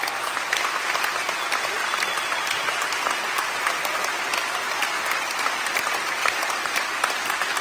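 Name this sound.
applause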